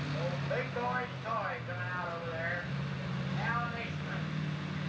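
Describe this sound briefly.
Red International pro stock pulling tractor's turbocharged diesel engine working hard under load as it pulls the sled.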